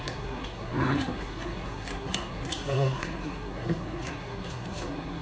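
Chicken nuggets being chewed, with scattered small sharp clicks of chewing and eating, over a steady low hum. There is a brief louder mouth sound about a second in and a short low hum-like vocal sound about three seconds in.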